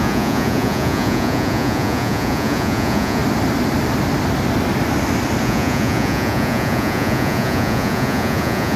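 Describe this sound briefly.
Bad Gastein waterfall on the Gasteiner Ache: heavy white water pouring down a steep rocky cascade, a loud, steady rushing.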